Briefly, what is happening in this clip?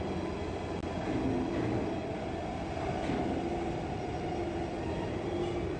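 Steady drone of factory machinery in a CNC pipe-turning shop.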